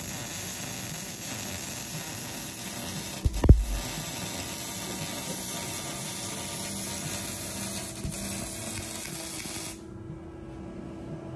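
Arc welding on a truck's exhaust pipe joint: a steady crackling hiss of the welding arc, with a short break and a knock about three seconds in. It cuts off about nine and a half seconds in as the weld bead is finished, leaving a quieter shop hum.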